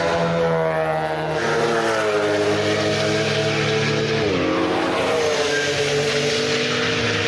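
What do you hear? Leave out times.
Race car engines at speed, one car after another, each rising in pitch under acceleration and falling back at gear changes and braking.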